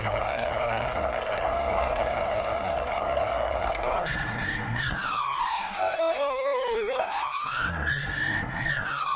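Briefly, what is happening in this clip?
Police car siren, loud.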